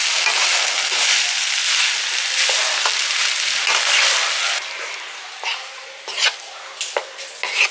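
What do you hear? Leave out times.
Egg fried rice sizzling in a non-stick frying pan as it is stirred with a wooden spatula, with scattered sharp taps and scrapes of the spatula on the pan.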